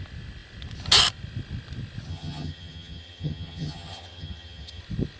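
Outdoor wind buffeting the microphone in uneven low rumbles, with one short, sharp hiss-like rustle about a second in.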